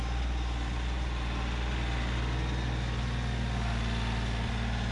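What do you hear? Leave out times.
Kioti CK3510 compact tractor's diesel engine running steadily during front-loader work.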